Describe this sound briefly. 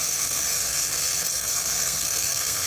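Steady hiss of water running from a garden hose, even and unbroken.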